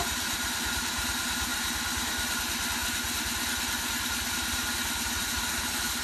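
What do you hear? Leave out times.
Sawmill band saw running steadily as it rips a mahogany plank lengthwise: a loud, constant machine drone with a steady whine that holds unchanged.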